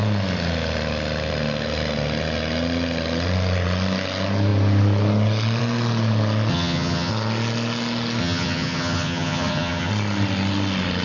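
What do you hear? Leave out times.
DAF pulling truck's diesel engine running flat out under heavy load as it drags a weight-transfer sled down a dirt track. The engine note climbs slowly.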